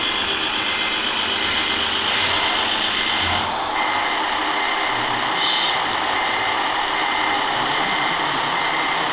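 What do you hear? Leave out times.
Radio-controlled MAN tipper truck and trailer: the steady engine drone from its sound module, with a repeating high beep.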